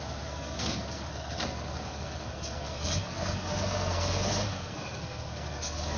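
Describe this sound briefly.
Diesel engine of a heavy, log-loaded logging truck stuck in mud.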